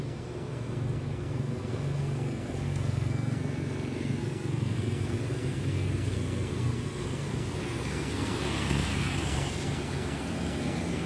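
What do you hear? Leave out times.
Traffic passing on a wet street.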